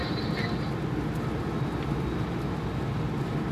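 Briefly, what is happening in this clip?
Steady engine and tyre noise heard from inside a car's cabin while it cruises on a highway: a constant low rumble.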